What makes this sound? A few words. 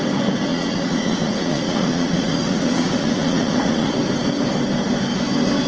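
freight train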